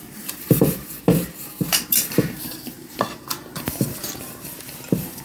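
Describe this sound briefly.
Kitchen utensils clinking and knocking at irregular intervals: a spoon against a steel pan of minced-meat filling and work on a wooden rolling board.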